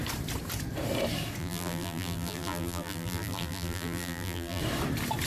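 Pigeons pecking at freshly scattered millet grain: many quick, irregular clicks and ticks over a steady low hum.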